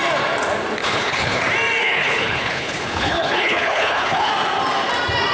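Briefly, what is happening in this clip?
Several voices shouting and calling over one another, as at a youth taekwondo bout, with occasional dull thuds from feet or kicks on the mats and body protectors.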